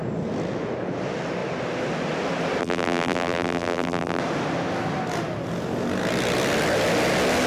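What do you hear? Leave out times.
A pack of flat track racing motorcycles at full throttle on a dirt oval. The loud, hard engine note swells and fades several times as the bikes circle the track.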